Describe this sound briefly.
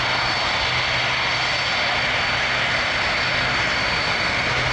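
Boeing 747-400F freighter's four jet engines running: a loud, even rush with a thin high whine held on one note.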